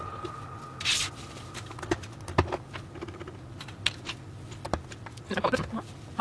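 Plastic LEGO bricks clicking as they are handled and pressed together: scattered single clicks, a short rustle about a second in, and a quick cluster of clicks near the end.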